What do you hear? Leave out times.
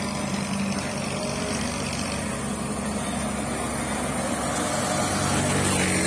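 Hyundai tracked excavator's diesel engine running steadily as it digs.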